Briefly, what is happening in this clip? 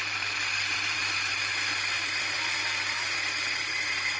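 Feima 600N electric coffee grinder running, grinding coffee beans at setting 4: a steady motor hum under the dense hiss of beans being ground.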